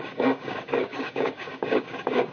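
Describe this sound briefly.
Handsaw cutting through a thin plywood sheet with fast, even back-and-forth strokes.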